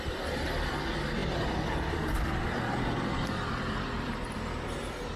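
A car driving past on an asphalt street: the tyre and engine noise swells, is loudest about two and a half seconds in, then fades as the car moves off.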